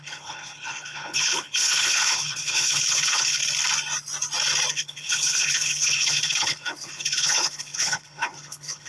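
Dwarf hamsters scrabbling through wood-shaving bedding: dry, scratchy rustling in quick irregular bursts, starting about one and a half seconds in and thinning out near the end.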